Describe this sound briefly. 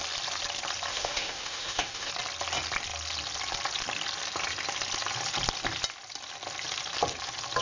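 Hot olive oil sizzling and crackling in a metal frying pan as pieces of browned rabbit are laid in with tongs, with a few sharp clicks of the tongs against the pan.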